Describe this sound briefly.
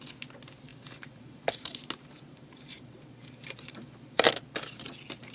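Foil trading-card pack wrappers being torn open and crinkled, heard as scattered short rips and crinkles.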